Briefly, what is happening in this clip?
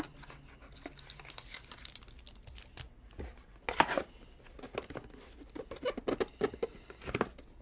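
Trading-card packaging being torn open and handled by hand: tearing and crinkling, with scattered taps and clicks.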